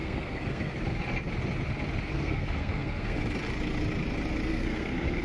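Farm tractor's diesel engine running steadily at idle, close by, with a steady hum joining about halfway through.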